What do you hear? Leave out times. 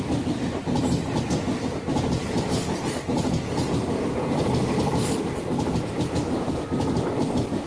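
An express train hauled by an electric locomotive passes close by on the adjacent track.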